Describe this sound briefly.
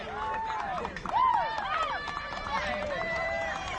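Many high-pitched young girls' voices talking and calling out over one another, a crowd's overlapping chatter with no single voice standing out.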